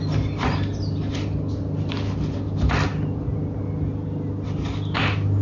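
Kitchen knife slicing through a cucumber onto a wooden cutting board: about five crisp cuts at uneven intervals, the loudest about two and a half and four and a half seconds in, over a low steady hum.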